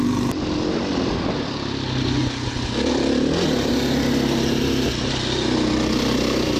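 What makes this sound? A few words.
dirt bike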